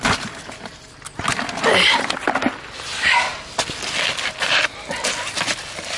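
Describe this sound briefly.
Irregular knocks, scrapes and thuds of hands-on work: fish being handled and a small water pump and its plastic suction hose being taken apart and moved. The pump's engine is not running.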